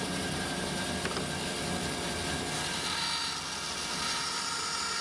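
Band saw running, its blade cutting through plywood to slice off small square blocks, with a steady, even sound.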